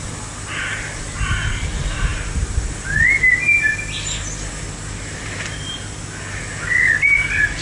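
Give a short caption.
Songbirds chirping in short rising calls.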